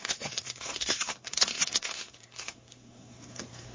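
Foil Pokémon card booster pack wrapper crinkling and tearing as it is opened by hand: a rapid run of crackles for about the first two seconds, then it goes quiet.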